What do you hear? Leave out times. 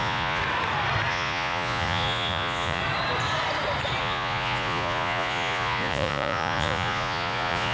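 Busy din of a sports hall full of volleyball courts: many overlapping, indistinct voices of players and spectators, with scattered thuds of volleyballs being hit and bouncing.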